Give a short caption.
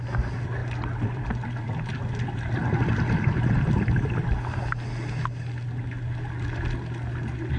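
Underwater sound picked up through a camera housing: a steady low hum under a wash of water noise, with scattered small clicks and knocks.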